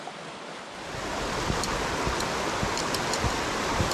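Rushing stream water, a steady wash that grows louder about a second in, with scattered footsteps on the trail and small clicks of carried gear.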